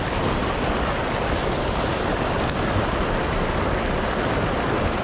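Rain-swollen water rushing steadily through a lake spillway: a loud, even rush of churning whitewater.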